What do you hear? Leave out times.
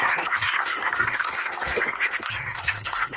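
Audience applauding, the clapping gradually thinning out.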